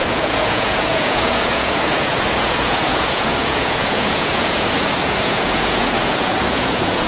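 Waterfall and fast stream rushing over rocks: a loud, steady roar of falling and churning water.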